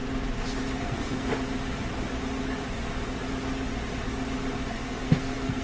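Steady low electrical or fan-like hum of room tone with a faint drone, broken by two soft small clicks, one about one and a half seconds in and a slightly louder one near the end.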